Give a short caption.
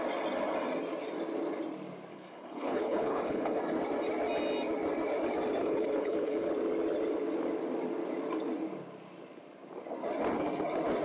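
Small auto-rickshaw engine running loud with rattling.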